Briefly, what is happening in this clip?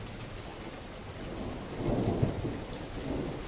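Rain falling steadily.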